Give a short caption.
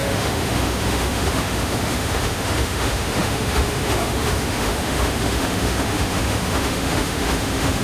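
Steady rushing of water and wind aboard a paddle-wheel boat under way, over a low steady hum.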